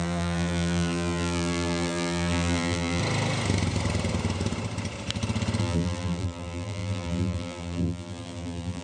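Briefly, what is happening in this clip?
ATV engine running through a deep water crossing.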